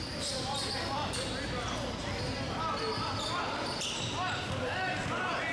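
Sneakers squeaking on a hardwood basketball court, many short chirps coming in quick succession as players change direction, with a basketball bouncing and hitting the floor among them, in a large gym.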